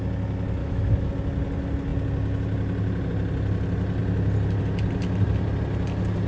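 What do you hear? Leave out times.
Kioti NX5510 compact tractor's diesel engine running steadily while it turns a three-point post-hole auger.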